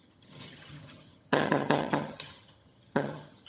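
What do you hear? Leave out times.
Wooden spoon stirring thick cupcake batter in a plastic bowl.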